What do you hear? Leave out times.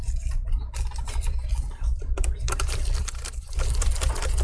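Irregular small clicks, taps and scrapes of a precision screwdriver and gloved fingers driving tiny screws into a laptop battery's mounts inside the opened case, over a steady low hum.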